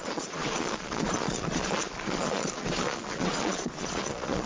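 Footsteps crunching through fresh snow on a concrete pier, at an even walking pace of about two steps a second.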